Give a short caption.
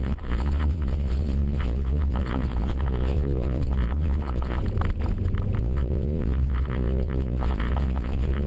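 Subaru Impreza WRX STI's turbocharged flat-four engine heard from inside the cabin.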